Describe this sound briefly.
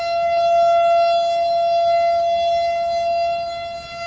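Outdoor warning siren with stacked horn speakers, rotating on its pole and sounding one steady tone that does not rise or fall in pitch.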